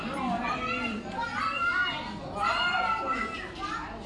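Children's high-pitched voices chattering and calling out, with other people talking around them.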